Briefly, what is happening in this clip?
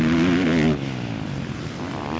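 Motocross bike engines revving hard and dropping back as riders accelerate, shift and brake through the corners, so the pitch climbs and falls again and again. More than one bike is running at once.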